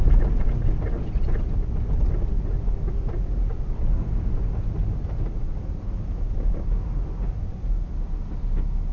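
Vehicle driving slowly on an icy road, heard from inside the cab: a steady low rumble of engine and tyres that eases a little as it slows down.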